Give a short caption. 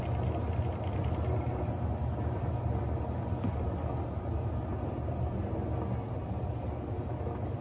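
Brastemp Ative BWL11 top-load washing machine in its spin.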